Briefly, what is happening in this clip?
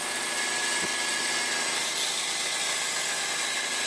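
Wood lathe running with a steady motor whine while a hand turning chisel cuts the spinning wooden blank, giving a continuous hiss of wood being shaved.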